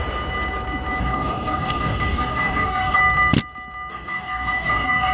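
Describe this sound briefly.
Railway level-crossing warning bells ringing in a steady, rapid repeating pattern. The crossing is stuck closed with no train coming, which the filmer suspects may be a fault.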